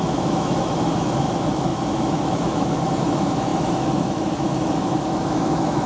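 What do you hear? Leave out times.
Steady cabin noise inside a Boeing 767-300ER in flight: jet engine drone and rushing air with a few constant hums.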